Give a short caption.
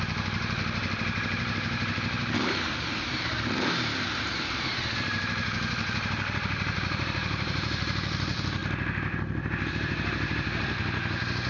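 Ducati Multistrada's V-twin engine idling steadily.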